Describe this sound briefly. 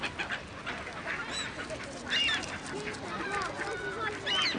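A mixed flock of white domestic geese and Canada geese honking.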